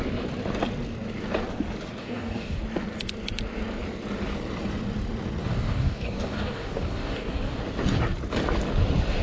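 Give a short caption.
Mountain bike being ridden on a dirt trail.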